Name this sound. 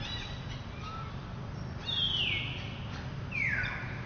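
bird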